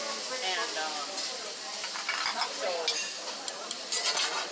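Food sizzling on a hibachi teppanyaki griddle while the chef's metal utensils clack and scrape against the steel, with a run of sharp clinks in the second half.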